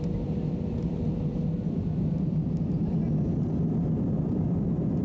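Airbus A320 cabin noise while the jet rolls along the runway: a loud, steady, deep rumble of engines and wheels, with a faint steady whine that fades about one and a half seconds in.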